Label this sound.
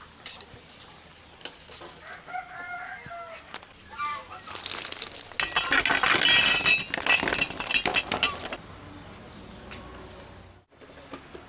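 eggs clattering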